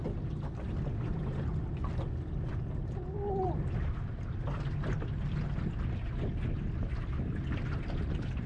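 Steady low wind and water noise around a small aluminium dinghy, with scattered light clicks and knocks and a brief squeak about three and a half seconds in, while a fish is fought on a spinning rod.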